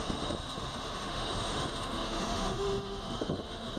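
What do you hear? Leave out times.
Steady engine and road noise of a car driving, heard from the car itself.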